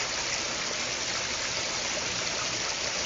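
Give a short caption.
Steady wash of rippling lake water, with no duck calls. A faint low hum comes and goes underneath.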